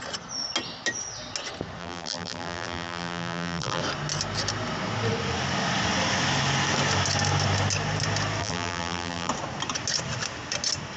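A small steel wrench clicking and clinking against a bolt on a Honda Accord's thermostat housing as the bolt is turned. Behind it a vehicle engine rises from about three and a half seconds in and fades out again near the end.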